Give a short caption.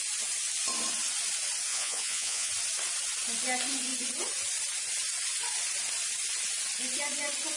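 Hot oil sizzling loudly in a kadai as fiddlehead fern greens (dhekia) are tipped into fried onion, garlic and chilli and stirred. The hiss starts suddenly as the greens hit the oil and stays steady.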